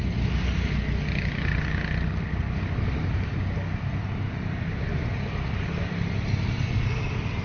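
Steady road traffic noise from vehicles on the road alongside, a low rumble with a passing-vehicle hiss swelling about one and a half seconds in and again near the end.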